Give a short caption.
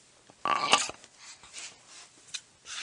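Metal forming die carrying an aluminium blank being slid by hand across the steel bolster of a rubber pad press: a low thud.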